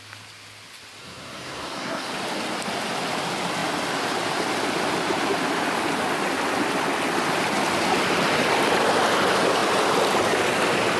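Rushing water of a shallow stream tumbling over rocks, swelling up about one and a half seconds in and then running steadily.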